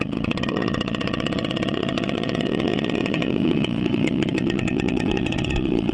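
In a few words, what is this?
motorcycle engine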